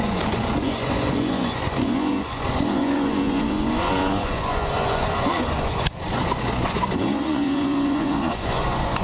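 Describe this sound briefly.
Yamaha YZ250 two-stroke dirt bike engine, heard from the handlebars, revving up and dropping back again and again as it is ridden hard along a trail, over a constant hiss.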